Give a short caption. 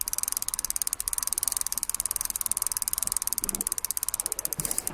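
Fishing reel being wound in.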